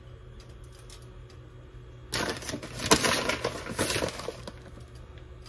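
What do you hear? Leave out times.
Grated Parmesan cheese being shaken out of its container over the dip, in two bursts of dense crackly shaking.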